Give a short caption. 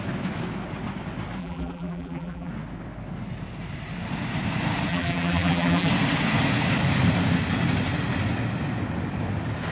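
Train running on jointed track.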